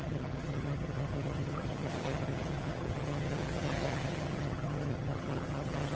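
A boat's engine running with a steady low hum, under the wash of water and wind noise on the microphone.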